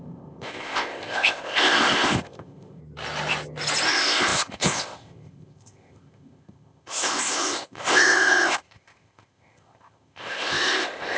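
Power drill driving screws into a thick wooden timber, in four runs of about two seconds each, the motor whine shifting in pitch as each screw goes in.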